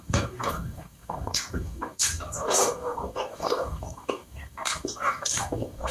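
Close-miked wet eating sounds: fingers squishing and gathering saucy fried rice and chilli paneer on a plastic tray, mixed with chewing. Irregular sticky squelches and smacking clicks follow one another throughout.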